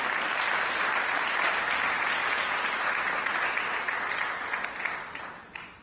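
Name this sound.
applause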